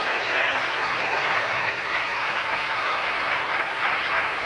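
Large basketball crowd in a packed gymnasium applauding, a steady wash of clapping with scattered shouts.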